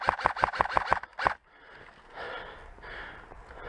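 Airsoft electric rifle, a tan Elite Force Beretta ARX-160, firing full-auto at about eight shots a second, then one last shot about one and a half seconds in. After it come a few soft rustling sounds.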